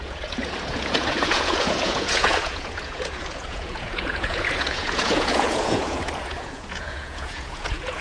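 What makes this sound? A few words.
waves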